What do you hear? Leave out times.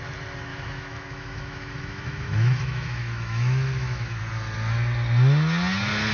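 Old two-stroke snowmobile engine running under way, heard from on the sled. Its pitch rises and falls as the throttle is opened and eased.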